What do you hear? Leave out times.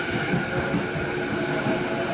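JR East E233-series electric commuter train pulling into the platform.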